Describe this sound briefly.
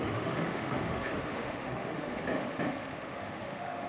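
Enoden electric train cars passing close by at slow speed.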